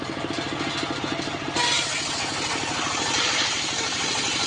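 Engine of a homemade circular saw bench running with a rapid, even pulse. About two seconds in, the spinning blade starts cutting into a log, and a loud, hissing cutting noise is added over the engine.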